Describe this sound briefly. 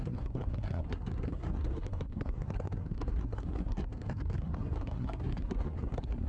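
Wind buffeting the microphone of a camera mounted on a motorcycle at road speed, mixed with the bike's running noise. It makes a steady, loud, low rumble that does not change.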